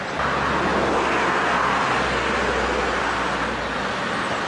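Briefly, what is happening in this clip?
A motor vehicle passing.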